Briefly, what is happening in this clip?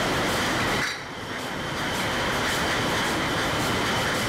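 Beer bottling line running: a loud, steady machine din with a rapid, regular clatter of glass bottles on the conveyors.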